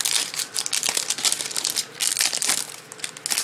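Foil wrapper of a Topps Chrome baseball card pack crinkling and tearing as it is pulled open by hand, in irregular crackling bursts, the loudest about three and a half seconds in.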